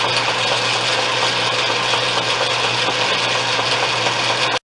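Old Atlas 10-inch metal lathe running steadily with a homemade boring bar in a cast-iron motorcycle cylinder bore, giving a steady hum. The sound cuts off abruptly near the end.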